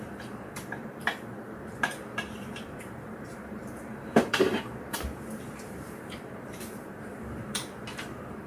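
Spoon and chopsticks clinking and scraping against bowls and a frying pan while eating: a few scattered clinks, the loudest cluster about four and a half seconds in.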